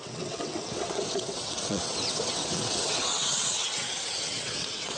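Thick egg masala gravy sizzling and bubbling in a large pan with fried boiled eggs sitting in it. The hiss grows louder over the first few seconds, then holds.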